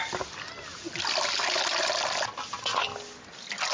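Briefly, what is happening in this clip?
Water splashing and streaming as leafy greens are swished, lifted and squeezed by hand in an aluminium bowl of water.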